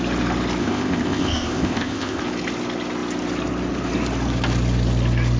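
Sportfishing boat's engine running with a steady low hum, growing louder about four and a half seconds in.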